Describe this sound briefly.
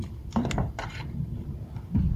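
Kitchen knife slicing through a block of cheese and tapping on a plastic cutting board: light, irregular clicks and knocks.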